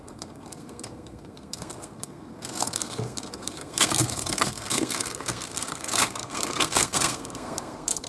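Baking paper crinkling and rustling under hands handling raw veal fillets, with a few faint clicks at first; the crinkling runs from about two and a half seconds in and stops about seven and a half seconds in.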